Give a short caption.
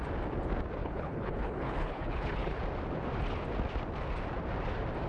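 Wind rushing over the microphone of a camera riding on a moving motorbike taxi, a loud steady roar, with the small motorbike's engine and road noise beneath it.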